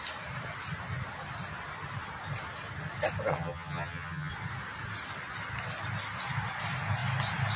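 A bird calling over and over with a short, high, downward-bent note, at first about once every two-thirds of a second, then quickening to about three notes a second near the end, over a low steady rumble.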